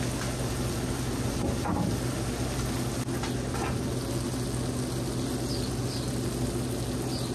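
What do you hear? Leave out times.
Minced beef, onion, pepper and shredded cheese sizzling softly in a frying pan on the stove, over a steady low hum.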